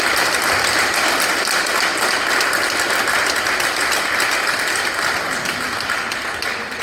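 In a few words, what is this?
applause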